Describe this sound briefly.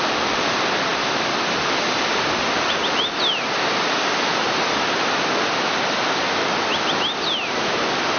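A tall waterfall rushing steadily, a dense unbroken roar of falling water.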